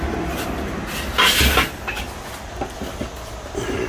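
Firework boxes being handled: a short knock and rustle of cardboard about a second in, over a steady low hum.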